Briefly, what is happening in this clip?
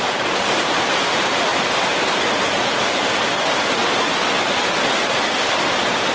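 Steady, even rushing hiss with no rhythm or pitch, like running water or white noise.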